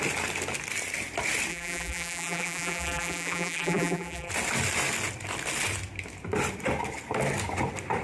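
Plastic packaging crinkling and cardboard product boxes rustling as they are handled and shifted, in irregular crinkles and rustles with a few sharper ones.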